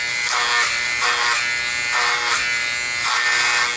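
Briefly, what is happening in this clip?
Corded electric hair clippers running with a steady buzzing hum, crackling in repeated short strokes as the blades cut through hair.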